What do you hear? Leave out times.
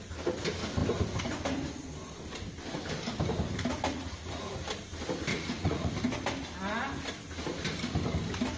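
Automatic plastic-card hot stamping machine running.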